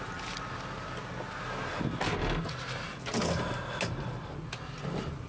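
Ford E350's 5.4-litre V8 idling steadily, heard from inside the cab, with a few sharp knocks about two, three and a half and four seconds in.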